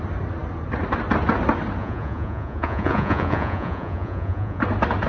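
Fireworks going off in rapid volleys of bangs and crackles, in three clusters (about a second in, around three seconds in, and near the end), over a steady low rumble.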